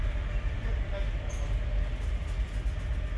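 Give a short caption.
Steady low rumble of the Santorini Palace high-speed ferry's engines running under way, heard inside a passenger lounge.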